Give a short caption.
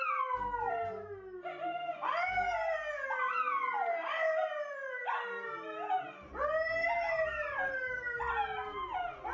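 A man and a pet dog howling together.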